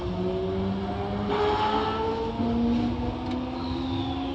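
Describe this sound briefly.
Toei 5300 series train's inverter and traction motors pulling away.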